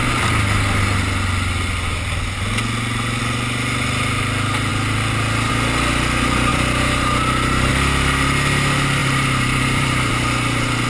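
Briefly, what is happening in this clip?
Quad (ATV) engine running steadily as it is ridden over a gravel track, its note shifting with the throttle, with tyre and wind noise.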